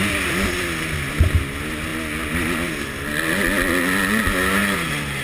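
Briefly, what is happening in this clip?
KTM 250 motocross bike engine, heard from the rider's camera, revving up and dropping back over and over as the throttle is opened and closed around the dirt track.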